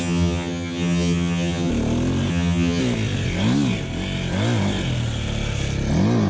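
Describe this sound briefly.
KTM enduro dirt bike engine under load on the throttle, revving up and falling back over and over as the bike is ridden.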